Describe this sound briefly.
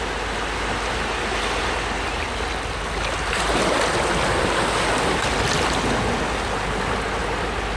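Small waves washing onto a shore.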